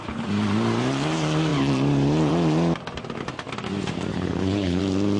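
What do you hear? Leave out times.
Rally cars passing one after another on a tarmac stage, their engines revving hard, the pitch climbing and dropping at each gear change, with sudden breaks between passes. The cars include a Škoda Fabia and a Mitsubishi Lancer Evolution.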